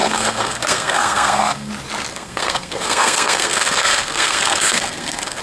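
Tissue paper and bubble-wrap packaging crinkling and rustling as hands pull a small wrapped gift out of a box. It comes in two spells with a short lull about two seconds in, and a few sharp crackles.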